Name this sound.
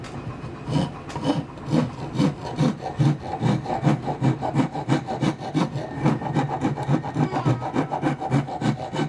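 file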